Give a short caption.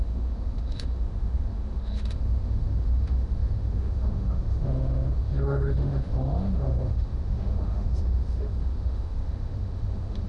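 Amtrak passenger train running, heard from inside the coach: a steady low rumble.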